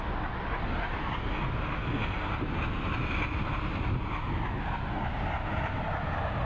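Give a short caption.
Passenger train running along the track, heard from beside the open coach: a steady rumble of wheels on rail mixed with rushing air.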